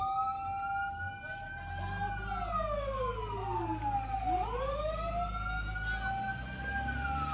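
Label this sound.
siren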